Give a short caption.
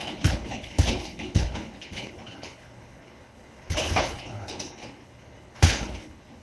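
Boxing gloves punching a sideways double-end (kangaroo) bag.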